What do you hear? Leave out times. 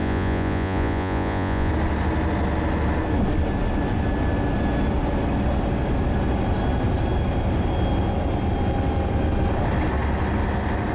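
Cabin sound of a Scania N113CRB bus on the move: the rear-mounted 11-litre straight-six diesel and Voith automatic gearbox drone steadily, with road and body rumble. The pitch of the drone shifts slightly a few times.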